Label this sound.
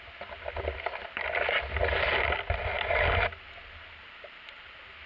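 underwater camera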